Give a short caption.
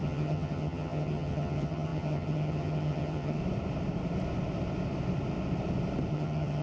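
Steady in-cabin noise of a car driving over a snow-covered road: engine and tyre noise as a low rumble with an even hiss above it.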